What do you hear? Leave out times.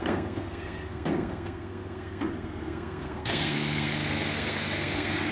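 Jet-wash lance spraying water at the back of a van.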